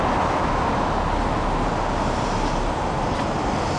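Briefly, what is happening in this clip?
Steady road traffic noise: cars running past on a city street, one continuous rumble with no single vehicle standing out.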